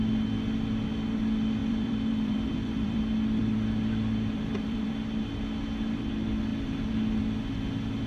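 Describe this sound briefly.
Cabin drone of a Piper PA-31T Cheyenne II's twin Pratt & Whitney PT6A-28 turboprops and propellers in cruise-descent on approach.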